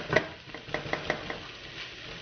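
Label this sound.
spatula stirring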